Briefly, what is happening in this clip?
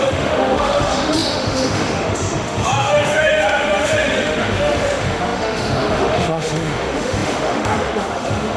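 A basketball bouncing on a hardwood gym floor during play, the strikes echoing around a large hall, with voices of players and spectators running through.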